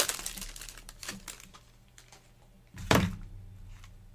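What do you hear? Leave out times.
A 2024 Bowman Baseball jumbo foil pack being torn open.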